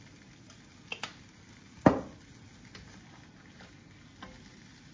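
Chicken and broccoli stir-fry sizzling steadily in a wok, stirred with a wooden spatula. A sharp knock comes about one and a half seconds in, with a few lighter clicks.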